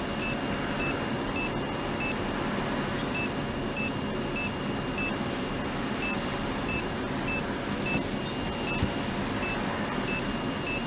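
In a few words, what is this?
ECG monitor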